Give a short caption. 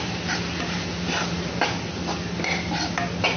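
Metal slotted spoon stirring and scraping chopped tomato and spices around a kadhai of hot oil, with irregular scrapes and clinks against the pan over a steady sizzle, as the tomato masala fries.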